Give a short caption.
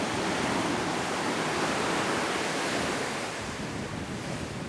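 Ocean surf breaking and washing up a pebble-and-rock shore.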